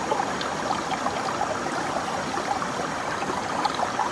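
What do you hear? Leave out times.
Shallow stream trickling and burbling steadily over rocks.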